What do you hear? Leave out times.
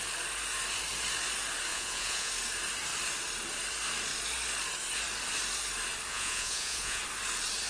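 Continuous sanding of body filler (Bondo) on a car body panel: a steady, even scratching noise with no pauses.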